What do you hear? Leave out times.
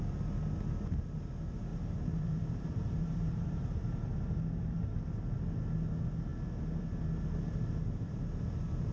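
Side-by-side UTV's engine running steadily at trail speed, with a faint whine that drifts slowly in pitch, tyres rolling over gravel, and a few light ticks.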